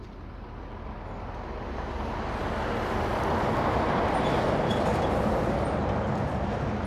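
Single-engine light propeller aircraft's engine running, growing steadily louder to a peak about halfway through, then easing off slightly.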